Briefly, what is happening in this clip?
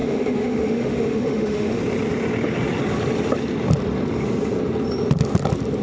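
Motorcycle engine running at a steady cruising speed, heard from on the bike along with road and wind noise.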